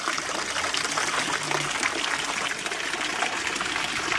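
Water pouring from the metal spouts of a stone fountain and splashing steadily into the water of its stone trough.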